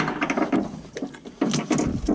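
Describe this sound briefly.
Irregular knocks and clatter of handling on an aluminium boat's deck as a freshly caught snapper is dealt with at the bin, over a low rumble.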